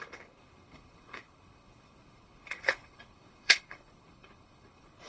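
Scattered small clicks and knocks from handling an airsoft HK416 while its LiPo battery is unplugged and taken out, with one sharper click a little under three and a half seconds in.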